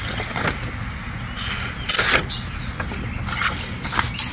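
Sheets of paper being handled and turned, with two short rustles, the stronger a little over two seconds in and a smaller one near the end, over a low steady background rumble.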